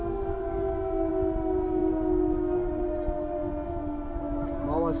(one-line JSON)
{"title": "Omkareshwar, Madhya Pradesh, Inde - Water-dam warning siren", "date": "2015-10-10 22:57:00", "description": "The water-dam siren is part of the daily life in Omkareshwar.", "latitude": "22.25", "longitude": "76.15", "altitude": "173", "timezone": "Asia/Kolkata"}